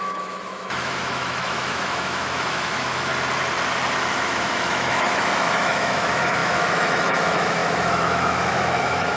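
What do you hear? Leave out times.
Tractor engine working under load while pulling a reversible mounted plough through the soil, with a whine that climbs slowly in pitch over the first two-thirds.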